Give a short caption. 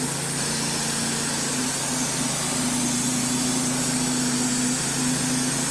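Wood-Mizer LT35HD band sawmill's engine running steadily at speed, an even hum with no breaks.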